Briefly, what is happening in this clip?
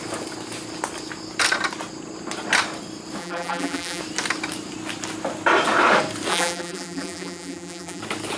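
Egrek long-pole sickle hooking and hacking at oil palm frond bases: irregular crunching and scraping strokes of the blade in the fibrous fronds.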